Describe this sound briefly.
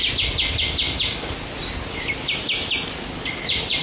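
Outdoor ambience of a steady high insect drone with birds calling.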